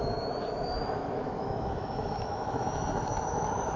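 Small gas-turbine engine of a radio-controlled Scorpion model jet running, a steady rush with a thin high whine that rises slowly in pitch as it spools up. The sound cuts off suddenly near the end.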